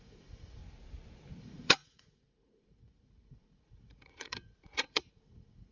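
A single sharp rifle shot about one and a half seconds in, short with little ringing, followed a couple of seconds later by two pairs of quieter sharp clicks.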